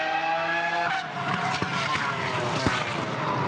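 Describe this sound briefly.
A high-revving racing car engine.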